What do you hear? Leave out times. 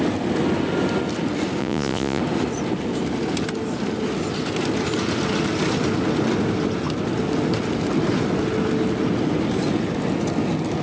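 Jet airliner cabin noise during the landing: a steady, loud rush of engines and airflow with a low, even hum.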